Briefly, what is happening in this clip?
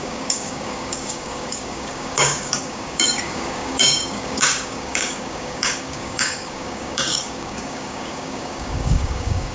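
Metal spoon and fork clinking against white ceramic bowls.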